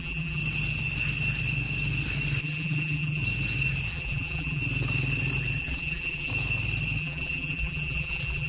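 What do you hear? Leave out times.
Insects droning in the forest: one steady, unbroken high-pitched tone with a low hum underneath.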